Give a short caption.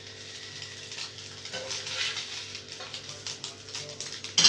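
Spatula scraping and tapping on a non-stick frying pan as scrambled eggs are scooped out onto a plate.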